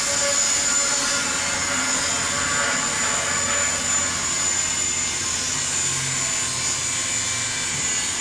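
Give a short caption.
Door sizing machine running, its motor-driven saw heads trimming the edges of a panel door as it is pushed through, with the dust extraction drawing alongside.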